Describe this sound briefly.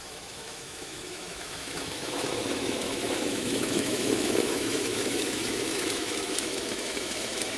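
Model steam locomotive and log wagons running past on model railway track.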